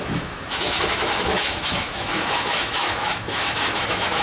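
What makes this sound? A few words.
paintbrush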